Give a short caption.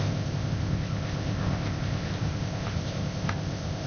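Steady low mechanical hum from a commercial deep-fryer station, with the noisy hiss of battered bugak frying in hot oil.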